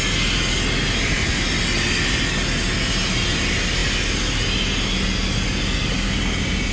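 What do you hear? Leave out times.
Junttan PM23 crawler pile driver's diesel engine running steadily.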